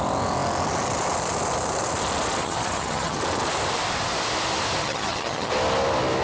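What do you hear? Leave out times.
Pro Mod drag race car engine.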